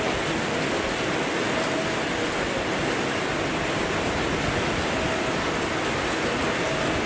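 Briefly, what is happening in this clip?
Torrential cloudburst rain pouring steadily.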